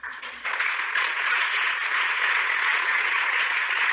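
Audience applause: a few scattered claps swell within the first second into steady, dense clapping from a large crowd.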